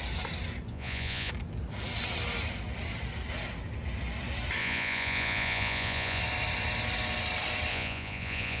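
Urethane caulking gun's drive mechanism running steadily as it pushes out a bead of urethane glue. About four and a half seconds in, the sound gets louder and brighter.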